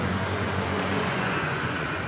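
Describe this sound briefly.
Road traffic: motor vehicles running and passing, the engine hum and road noise swelling and fading several times.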